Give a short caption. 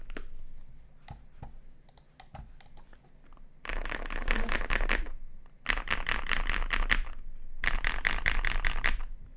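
Custom Tofu60 60% mechanical keyboard with an aluminium plate, lubed Techno Violet switches, lubed TX stabilisers and PBT keycaps, typed on in fast runs of keystrokes with short pauses.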